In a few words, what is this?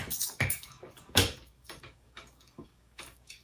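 cutlery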